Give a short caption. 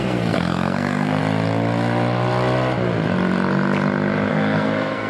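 Honda Monkey Z50 minibike's small engine accelerating away.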